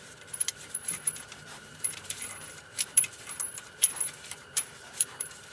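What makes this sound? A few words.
wrench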